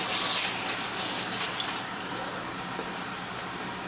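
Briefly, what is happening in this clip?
A metal fork scraping and rubbing against food on a flimsy paper plate.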